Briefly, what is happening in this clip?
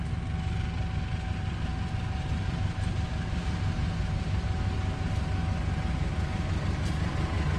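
KAI CC 206 diesel-electric locomotive hauling a passenger train as it approaches.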